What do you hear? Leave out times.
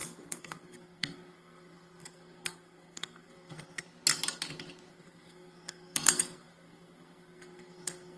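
Small metal clicks and clinks as bolts are set into an aluminium blower housing and turned with an open-end spanner, scattered and irregular.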